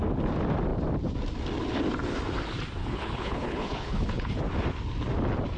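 Wind buffeting the microphone of a camera moving fast downhill, a loud, continuous low rumble, with the hiss and scrape of carving over packed, groomed snow.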